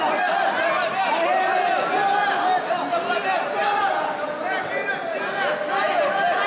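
Many voices talking and shouting over one another: a crowd of spectators calling out, with no single voice clear.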